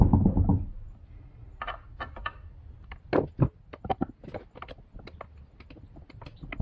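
Hands handling the cast-iron gearbox case of a 1960s Craftsman riding mower at first, then a flat-blade screwdriver scraping the case's cast-iron mating surface clean: a string of short, sharp scrapes and clicks.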